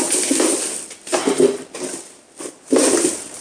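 Clear plastic food storage containers being handled and pulled apart from one another, giving a series of short, light plastic scrapes and rustles.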